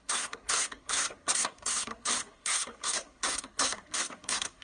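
Ratchet driver with a T25 Torx bit undoing a screw, the ratchet clicking in quick back-and-forth strokes about three a second; the strokes stop shortly before the end.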